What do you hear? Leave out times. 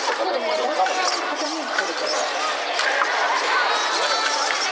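Audience voices and chatter filling a sports hall, with scattered clicks and clatter from small humanoid fighting robots' servos and metal feet on the ring floor.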